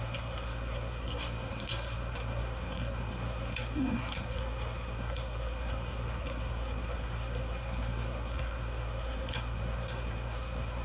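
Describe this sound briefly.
Someone chewing chips with the mouth closed, with scattered faint crunches and clicks, over a steady low hum.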